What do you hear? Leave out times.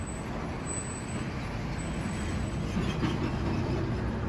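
A city bus running close by amid road traffic.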